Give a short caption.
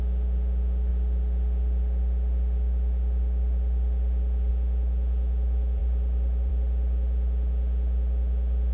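Steady electrical mains hum with a ladder of buzzy overtones and a faint hiss of static, unchanging throughout, on a nest camera's audio feed.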